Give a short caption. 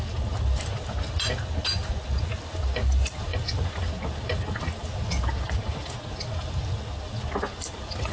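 Silicone whisk stirring a thick cream sauce in a metal pot: soft, irregular light clicks and scrapes over a low steady rumble.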